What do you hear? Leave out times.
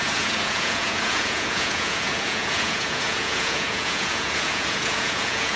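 Fully automatic horizontal hydraulic baler running.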